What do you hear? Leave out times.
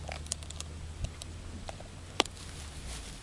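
German Shepherd gnawing on a large bone: irregular crunches, scrapes and sharp clicks of teeth on bone.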